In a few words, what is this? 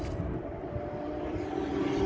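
race car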